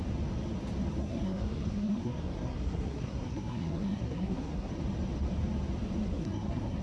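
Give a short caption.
Steady rumble of a GO Transit commuter train in motion between stations, heard from inside the passenger coach.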